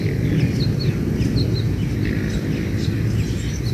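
Steady low rumble of outdoor background noise with faint, scattered short bird chirps.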